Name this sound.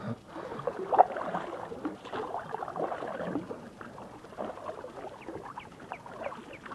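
kayak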